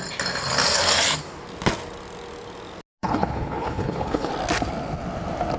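BMX bike pegs grinding along a concrete ledge: a harsh scrape lasting about a second, then a sharp landing impact about two seconds in. After a sudden break, bike tyres roll on pavement with many small rattling clicks.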